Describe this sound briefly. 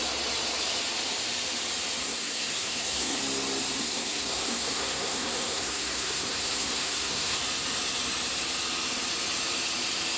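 CNC machining centre milling a steel workpiece with an indexable shoulder mill: a loud, steady cutting hiss over the spindle's hum, which swells now and then.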